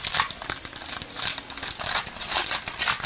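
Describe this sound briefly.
A foil 2017 Chronicles Baseball card pack being torn open and crinkled by hand.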